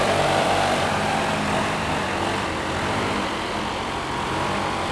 leaf blower outdoors